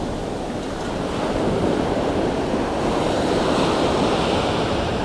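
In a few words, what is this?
ocean waves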